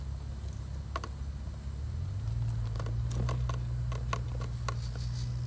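RC rock crawler with a Hobbywing AXE brushless motor and portal axles crawling slowly over bricks and rock: a low hum from the motor and drivetrain that steps up a little in pitch about two seconds in, with a run of light clicks and taps as the tyres and chassis work against the stone.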